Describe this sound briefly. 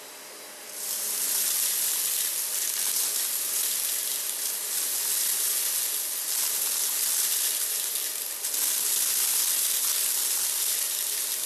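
Upright bagless vacuum cleaner running over carpet.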